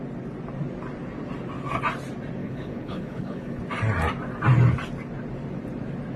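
A Siberian husky and a small terrier play-fighting on a bed. It is mostly quiet, apart from a few short dog noises: one about two seconds in and two more between four and five seconds in.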